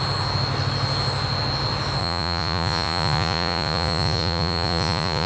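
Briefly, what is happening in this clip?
Ambient room sound: a steady high-pitched insect trill over a low, steady hum.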